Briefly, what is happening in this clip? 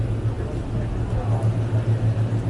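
Steady low rumble of an idling SUV, with faint scattered voices of people around it.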